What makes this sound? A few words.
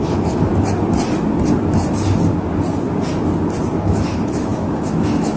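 pencil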